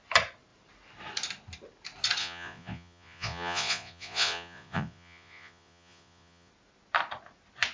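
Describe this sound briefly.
Small metal parts and wiring handled on a workbench: irregular clicks, taps and light rattles in clusters.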